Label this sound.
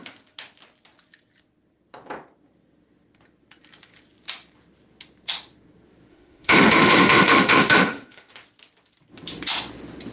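blank pistol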